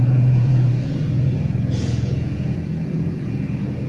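A steady low mechanical hum, like a motor or engine running, loudest in the first second and then a little softer, with a brief soft hiss about two seconds in.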